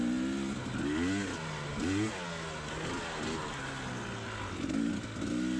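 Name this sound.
dirt bike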